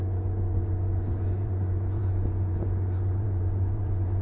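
Leyland Olympian double-deck bus running at a steady speed, heard from inside the passenger saloon: a loud, even low drone with several steady tones above it and no change in pitch.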